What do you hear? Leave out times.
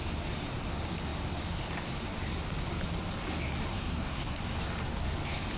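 Computer mouse and keyboard clicks, about ten sharp single clicks and close pairs spread irregularly, over a steady low hum.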